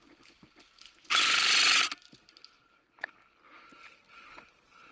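A short full-auto burst, a little under a second long, from a VFC MK18 Mod 1 electric airsoft rifle: its motor and gearbox cycling rapidly. A single sharp click follows about a second later.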